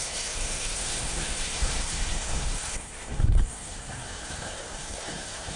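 Garden hose spray nozzle hissing as water rinses dirt out of a rain gutter. The spray cuts off about three seconds in, and a brief low thump follows.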